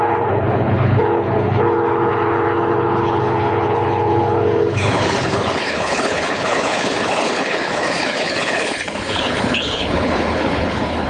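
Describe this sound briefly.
Amtrak GE Genesis P32AC-DM locomotive's air horn sounding three blasts as the train approaches at speed.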